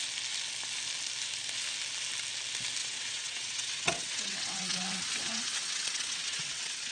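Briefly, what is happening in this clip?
Chicken pieces frying in oil in a pan.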